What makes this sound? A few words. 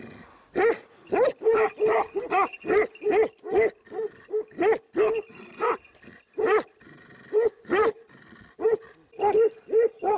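dog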